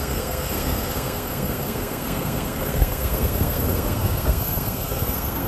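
Cooper & Hunter mini-split outdoor unit running with both condenser fans turning: a steady running noise. The fans run again because the faulty fan control board behind the F5 error has been replaced.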